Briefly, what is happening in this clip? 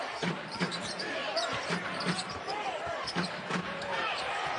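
A basketball being dribbled on a hardwood court, with irregular sharp bounces, sneakers squeaking in short rising-and-falling chirps, and an arena crowd murmuring underneath.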